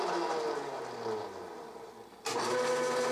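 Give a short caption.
Bridgeport milling machine's spindle motor running while power-tapping a hole in a steel plate.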